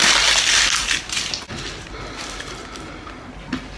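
Paper fast-food burger wrapper crinkling and rustling as it is handled and opened, loudest for about the first second, then dying down to faint small rustles.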